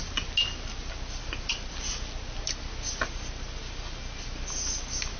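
Metal spoon clinking lightly on a bowl while someone eats, one ringing clink about half a second in, with faint scattered clicks of chewing.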